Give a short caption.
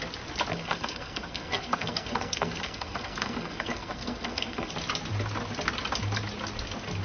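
Rain falling steadily in a thunderstorm, a dense crackly patter of drops.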